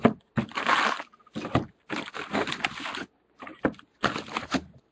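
Cardboard trading-card hobby box being handled and its flap opened: a series of scraping, rustling strokes.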